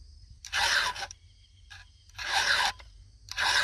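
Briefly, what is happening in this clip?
Round chainsaw file rasping across the steel cutter teeth of an Oregon saw chain.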